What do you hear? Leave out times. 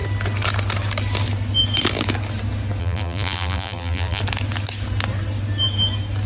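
Plastic packaging pouch crinkling and crackling as it is handled, with scattered sharp clicks over a steady low hum.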